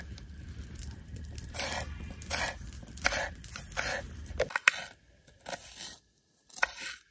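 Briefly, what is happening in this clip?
Kitchen knife slicing tomatoes and onion on a bamboo cutting board.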